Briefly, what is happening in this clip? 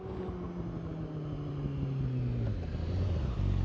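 Yamaha sport motorcycle engine heard from the bike as it is ridden, its pitch rising and falling through revs and gear changes.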